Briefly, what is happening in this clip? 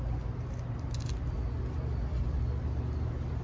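Steady low background rumble, with a few faint sharp clicks and crackles as shrimp shells are peeled by hand.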